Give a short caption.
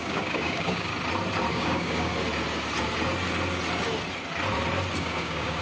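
JCB backhoe loader's diesel engine running under load, its note dipping and swelling several times as the machine works.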